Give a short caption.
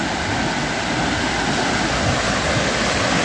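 A shallow mountain river rushing over a stony bed.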